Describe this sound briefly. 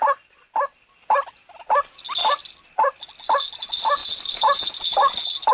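White-breasted waterhen calling.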